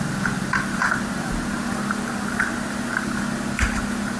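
Scattered keystrokes on a computer keyboard, sparse clicks roughly a second apart, the sharpest near the start and about three and a half seconds in, over a low steady hum.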